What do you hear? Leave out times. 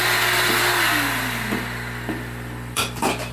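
Vacuum cleaner running with a steady whine as its hose nozzle sucks sawdust off a freshly CNC-carved wood relief, with scattered ticks.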